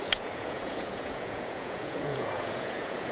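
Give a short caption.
Sea surf washing and churning around shoreline rocks, a steady rushing.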